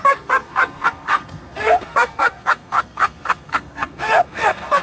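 A man laughing hard: a long run of quick ha-ha bursts, about four or five a second, with brief catches for breath.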